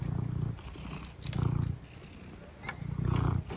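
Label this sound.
cat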